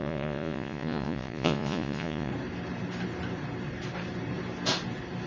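Small plastic LOZ building-block pieces being handled and fitted together, with two sharp clicks, one about one and a half seconds in and one near the end, over a steady low hum.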